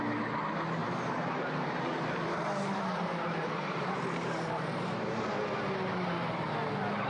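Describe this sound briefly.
Several saloon stock car engines running together in a race, revving and easing off so that their pitches keep rising and falling, with tyres skidding.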